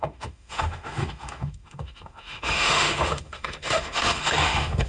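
Hands handling and turning a stiff board-book page: light taps at first, then a rustling scrape about two and a half seconds in, and a few small knocks near the end as the page settles.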